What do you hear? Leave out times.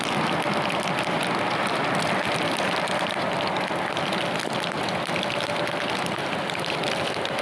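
Jet engine rush of a Boeing 737-9 MAX's CFM LEAP-1B engines at go-around thrust, slowly fading as the aircraft climbs away.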